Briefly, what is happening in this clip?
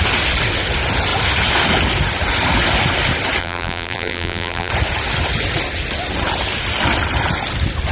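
Wind gusting across a cell phone's microphone, making an uneven low rumble, with small lake waves lapping at the shoreline.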